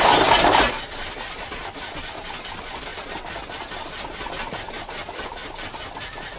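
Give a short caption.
An army of soldiers beating swords and spears against their shields.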